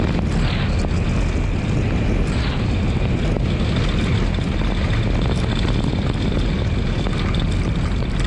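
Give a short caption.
Bobsled runners sliding down an ice track at speed, with wind rushing over the sled-mounted microphone: a loud, steady rumble with a thin high whine over it.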